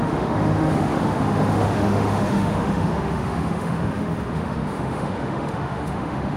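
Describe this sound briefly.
Steady city street ambience of road traffic.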